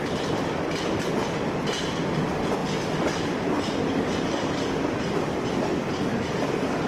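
A train of Indian Railways passenger coaches rolls past close by, with a steady rumble and the wheels clattering again and again over the rail joints.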